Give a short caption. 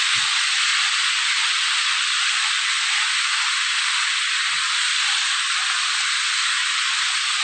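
Food sizzling steadily in hot fat in a frying pan.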